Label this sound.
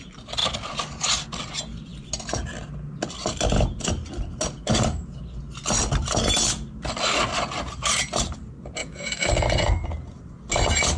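sheet metal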